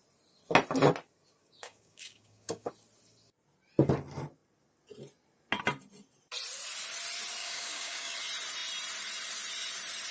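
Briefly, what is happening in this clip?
A few sharp knocks and taps on a workpiece.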